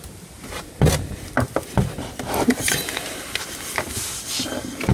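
Handling noises from a plastic fashion doll being moved about and stood up: light rustling with a few sharp knocks, about a second in, at two seconds and near the end.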